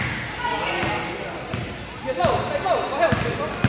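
Basketball bouncing on a gym floor as a player dribbles, a series of sharp bounces with the loudest near the end, under voices in an echoing gym.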